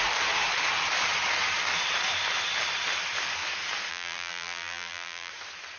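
The slideshow's background track fading out: a rain-like hiss with a quick, regular tapping, dying away steadily.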